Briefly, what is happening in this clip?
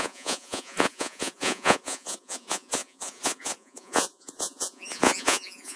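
MIG welding arc crackling on a steel square-tube frame joint: an irregular run of sharp pops and sizzle that starts and stops as short stitch welds are laid.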